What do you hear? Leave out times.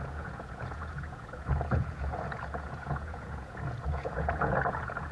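Kayak paddle blades dipping and pulling through calm sea water in irregular strokes, with water splashing and lapping at the sit-on-top kayak's hull.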